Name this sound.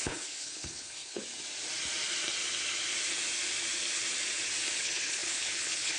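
frying meat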